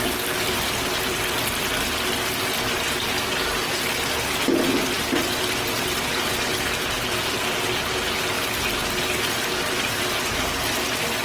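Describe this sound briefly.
Oil-rich spice paste sizzling and bubbling steadily in a frying pan.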